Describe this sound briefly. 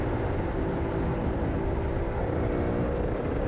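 Motorcycle engine running at road speed with steady wind rush. The engine note steps up and down several times as the throttle and gears change.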